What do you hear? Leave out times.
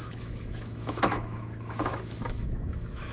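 Steady low hum of a boat engine.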